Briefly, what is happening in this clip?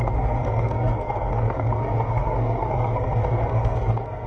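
Steady low rumble of wind buffeting a handlebar-mounted GoPro Hero 4 and its microphone while cycling.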